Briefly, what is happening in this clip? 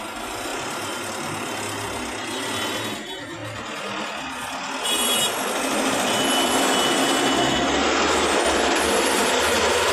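Dense city road traffic heard from a vehicle moving in it.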